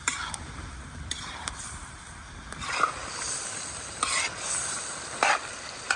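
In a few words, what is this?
frying meat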